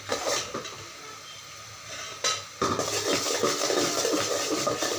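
Metal spoon stirring and scraping through jaggery syrup boiling down in an aluminium pot, over a steady sizzle. The scraping eases off for about a second and a half, then picks up sharply about two and a half seconds in.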